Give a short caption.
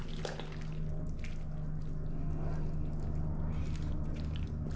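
Thick meat-and-vegetable soup sloshing in an aluminium pot as a wooden spoon stirs it, with frequent knocks of the spoon against the pot. A steady low hum runs underneath.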